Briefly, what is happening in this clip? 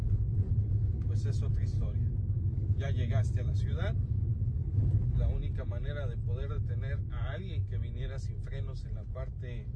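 Steady low rumble of a car driving on a rough road, heard from inside the cabin.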